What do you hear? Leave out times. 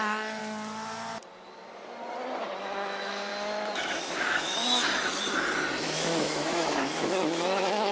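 Rally cars at full throttle on a gravel stage, in three cuts. In the first, a Subaru Impreza's engine revs hard and fades as it pulls away.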